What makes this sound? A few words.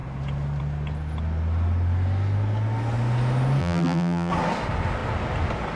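car engine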